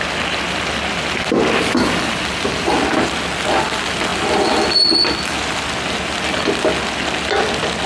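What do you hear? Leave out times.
Pieces of smoked manyung fish, tofu and tempeh sizzling in a stainless steel wok while a wooden spatula stirs them. Short scrapes and knocks of the spatula against the pan come at irregular moments.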